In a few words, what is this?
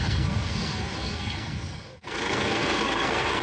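engine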